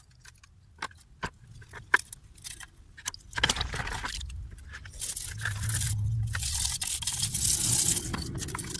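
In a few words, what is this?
toothbrush scrubbing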